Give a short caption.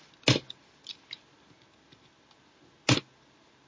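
Computer keyboard typing: an irregular run of key clicks.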